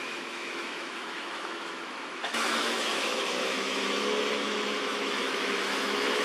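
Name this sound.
traffic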